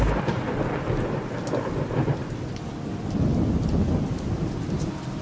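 Recorded thunderstorm: rolling thunder over steady rain. The rumble swells about halfway through and then fades away toward the end.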